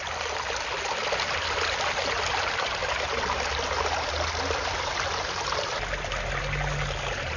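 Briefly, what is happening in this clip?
Shallow mountain stream running over rocks.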